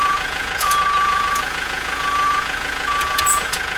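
Vehicle reversing alarm beeping four times, about once a second, over a steady engine rumble.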